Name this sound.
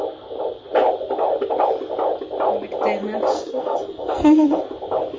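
fetal Doppler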